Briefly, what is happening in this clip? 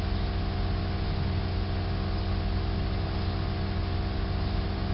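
Steady low machine hum with an unchanging droning pitch over a background hiss.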